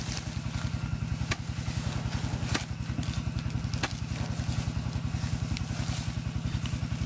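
Small engine running steadily with an even, rapid pulse, and a few sharp clicks scattered through it.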